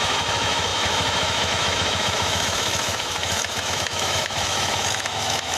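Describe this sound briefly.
Honda Vario scooter's single-cylinder engine running with the CVT cover off, its clutch bell spinning while a wooden block is pressed against the rim, giving a rough rubbing noise over the engine's pulse. The block brakes the bell so the thick clutch shoes slip and lap flat against it, a fix for clutch judder.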